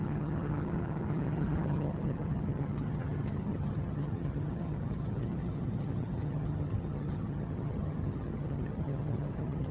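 City street traffic noise: a steady low rumble of vehicles, a little louder about one and a half seconds in.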